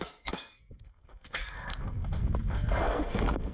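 Three quick pistol shots from a CZ 75 SP-01 within the first second, ending a string of fire. From about one and a half seconds in, a loud low rumble of wind and handling noise builds up on the head-mounted camera as the shooter moves to the next position.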